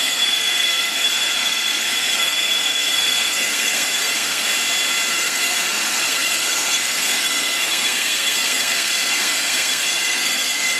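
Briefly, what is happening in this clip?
Boeing 737-200's Pratt & Whitney JT8D turbofan engines running with a loud, steady jet noise and a high whine.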